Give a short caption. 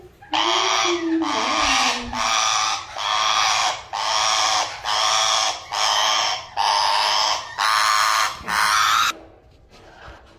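Parrot screeching in protest while held in a towel for an injection.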